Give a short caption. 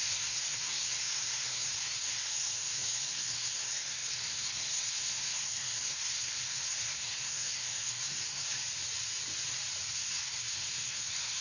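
Shredded cabbage, carrot, capsicum and chicken sizzling in a nonstick wok as they are stir-fried with a silicone spatula: a steady high hiss.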